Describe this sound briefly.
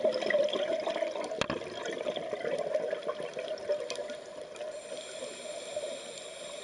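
Scuba breathing through a regulator underwater.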